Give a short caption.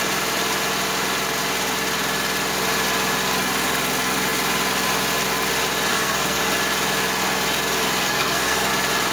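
Kubota B2140 compact tractor's diesel engine running steadily while pulling a rotary tiller through flooded paddy mud.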